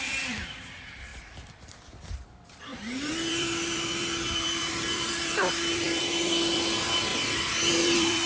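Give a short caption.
Handheld leaf blower running with a steady whine over a rush of air.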